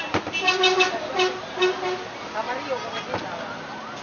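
A vehicle horn sounding a quick series of short, flat toots about a second in, over street noise. A sharp click comes just before the toots, and another near the end.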